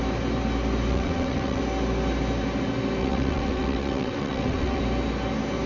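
Steady machine hum: a low drone with a few constant tones over an even hiss, unchanging throughout.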